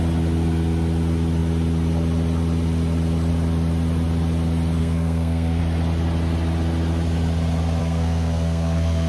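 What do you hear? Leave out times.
A light aircraft's piston engine and propeller droning steadily in cruise, heard from inside the cockpit. It is a loud, unchanging hum with a deep fundamental and a stack of evenly spaced overtones.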